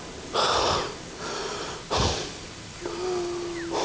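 King cobra hissing: two short, breathy hisses about a second and a half apart.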